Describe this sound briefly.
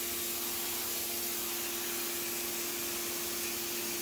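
Pressure washer running: a steady motor-and-pump hum under the hiss of the spray on the tiles.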